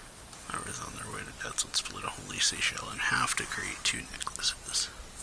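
Soft, near-whispered speech in Japanese: the anime's narration, starting about half a second in and stopping near the end.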